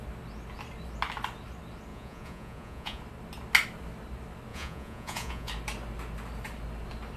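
Scattered small plastic clicks and taps as a battery is fitted into a handheld remote control and its battery cover is handled, the sharpest click a little under three and a half seconds in.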